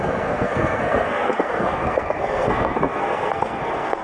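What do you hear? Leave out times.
Skateboard wheels rolling over a concrete skatepark surface, a steady rumble with a few sharp ticks scattered through it.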